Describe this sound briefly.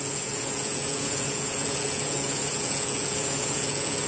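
Toilet paper and kitchen towel converting line running: a steady mechanical whir and hum of motors and rollers.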